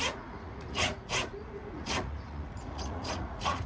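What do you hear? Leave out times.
Handsaw cutting wood.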